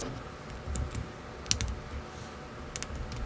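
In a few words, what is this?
building bricks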